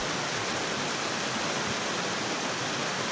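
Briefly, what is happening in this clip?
Shallow rocky river rushing over small rapids.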